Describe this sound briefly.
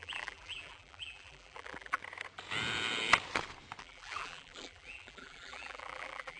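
Birds calling and chirping in open woodland.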